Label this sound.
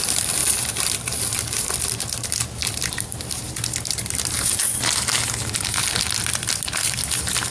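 drill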